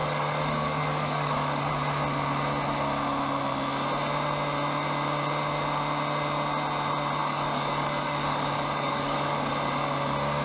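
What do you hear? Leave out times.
Petrol leaf blower running at high throttle.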